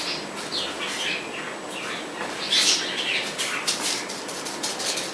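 A paintbrush dabbing and scratching on canvas in short, irregular strokes, the loudest about two and a half seconds in.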